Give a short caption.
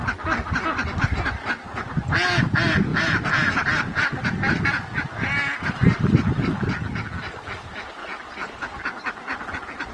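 A large flock of domestic ducks quacking continuously, many calls overlapping into a constant chatter.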